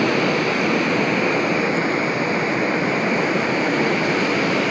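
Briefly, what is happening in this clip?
Steady rush of churning water in a cruise ship's stern wake.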